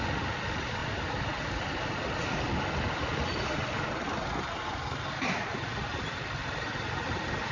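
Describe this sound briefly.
Motorcycle engine running steadily under way, with road and wind noise.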